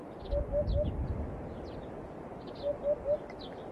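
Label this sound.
hoopoe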